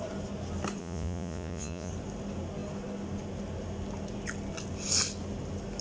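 Eating by hand: chewing, with a few small clicks and a brief rustle from fingers picking food off a plate, over a steady low hum.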